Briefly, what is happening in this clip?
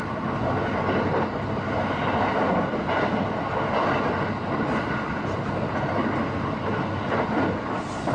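Limited express electric train running at speed, heard from inside the passenger cabin: a steady rumble of wheels on rail, with a few faint ticks.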